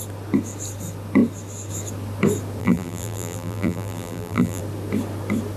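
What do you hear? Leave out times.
A stylus tapping and sliding on an interactive touchscreen board as a formula is written by hand.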